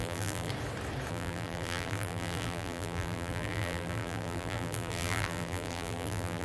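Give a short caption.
Steady rushing hiss of a gas stove burner on low flame under a cast-iron tawa, with a few faint brushing and sizzling touches as a hand presses the oiled chapati on the hot pan.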